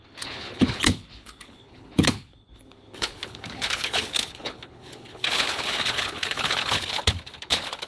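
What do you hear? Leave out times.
Hand staple gun snapping staples into wood framing at irregular intervals, with the crinkling rustle of Tyvek house wrap being handled and pressed flat between shots.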